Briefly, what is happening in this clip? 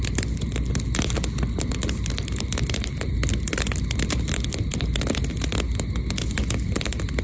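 Log campfire crackling loudly, with a dense, irregular stream of sharp pops and snaps.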